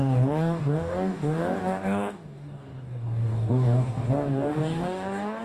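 Rally car engine revving hard as it powers through a corner, its pitch climbing in repeated surges through the gears. The note drops away about two seconds in, then rises again through more surges.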